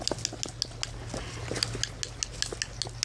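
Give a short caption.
A run of sharp clicks and ticks.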